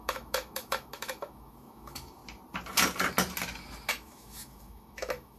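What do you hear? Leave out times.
Screwdriver working the small screws out of a Dyson V6 vacuum's plastic cyclone and motor housing: irregular clicks and taps of metal on plastic as the housing is turned in the hand.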